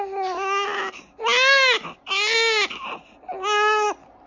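Young infant crying hard in a string of about five wails, each rising and falling in pitch, with short breaths between; crying that the parent puts down to colic.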